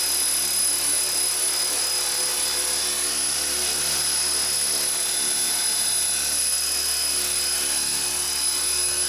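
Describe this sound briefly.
Radio-controlled model helicopter hovering and flying low, its motor and rotor making a steady high whine.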